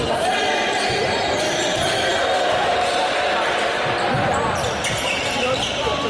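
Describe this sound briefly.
Basketball being dribbled and bounced on a wooden sports-hall floor during a game, the knocks echoing in the large hall.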